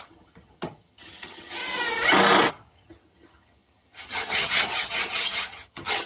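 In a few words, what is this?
cordless drill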